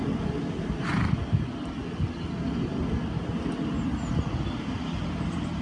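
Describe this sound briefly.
Wind rumbling steadily on the microphone.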